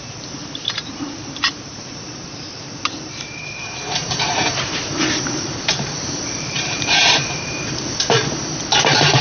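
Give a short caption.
Small wood fire crackling and popping in a folding steel firebox stove, with scattered clinks and knocks of metal as a stick is worked into the stove to set a tin of handkerchief scraps in the flames for char cloth. Insects trill steadily in the background.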